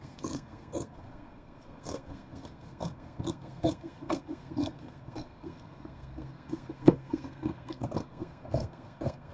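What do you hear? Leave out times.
Large fabric shears cutting through heavy blue cotton workwear cloth, which may be a bit stiff to cut.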